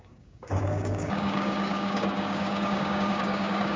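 Electric Pfaff sewing machine stitching through lining fabric: it starts about two-thirds of a second in at a lower speed, then about half a second later picks up to a higher, steady sewing speed.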